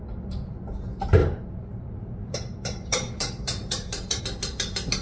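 Metal wire whisk of a stand mixer rattling against its stainless steel bowl in quick, even clicks, about four or five a second, starting about halfway through, after a single knock a second in.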